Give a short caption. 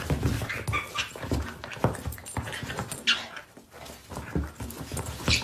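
Short, high animal calls from pets, a dozen or so scattered through.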